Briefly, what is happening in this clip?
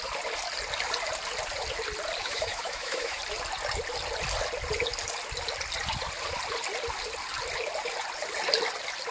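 Water pouring over a low concrete weir into a channel, a steady rushing splash.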